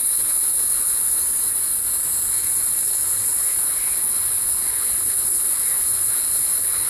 Shilin District, Taipei - The sound of water
in the Park, The sound of water, Sony PCM D50+ Soundman OKM II
台北市 (Taipei City), 中華民國, 23 June, ~07:00